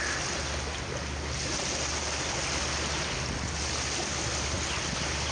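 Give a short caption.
Water washing and wind on the microphone, coming in slow swells over a steady low hum.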